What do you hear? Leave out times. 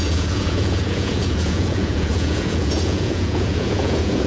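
Loaded coal train rolling past: steel wheels rumbling and clicking over the rail joints, with brief high wheel squeals now and then.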